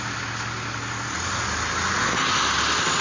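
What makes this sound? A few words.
vehicle engine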